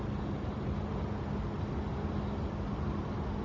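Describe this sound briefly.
Volvo FH heavy truck's diesel engine running steadily on the road, with tyre and road noise.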